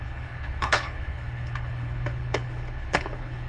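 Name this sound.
small motor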